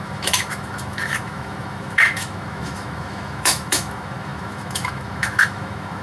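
Eggs being tapped and cracked open over a ceramic bowl: a handful of short, sharp clicks and cracks of shell, the loudest about one and a half seconds in, over a low steady hiss.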